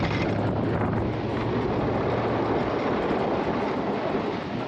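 Snow plow truck pushing heavy, slushy snow: a steady low engine drone under a dense rushing, scraping noise from the plow blade and the snow.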